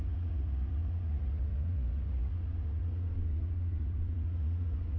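Steady drone of a John Deere 6175M tractor's six-cylinder diesel engine, heard from inside the cab as it works across the field pulling a Väderstad Tempo T6 planter. A deep, constant hum with an even rumble over it.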